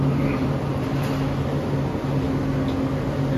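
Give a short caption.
Bell-foundry melting furnace and its blower running with a steady, loud low hum.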